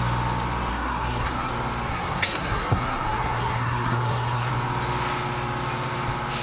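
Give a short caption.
Steady low hum of workshop background noise, with scattered light clicks and knocks of handling.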